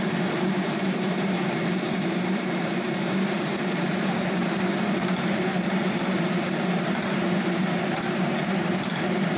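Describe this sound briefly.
Steam locomotive and passenger coach moving slowly past: a steady hiss of steam over a low rumble.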